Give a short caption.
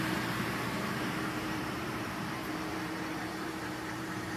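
Tractor-driven JF horizontal feed mixer wagon running under PTO power, its augers and side discharge conveyor working as it unloads feed, over a steady tractor engine hum.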